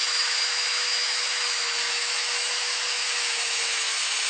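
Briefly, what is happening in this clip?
Festool Domino joiner running with a steady whine while its cutter mills a mortise into hard maple.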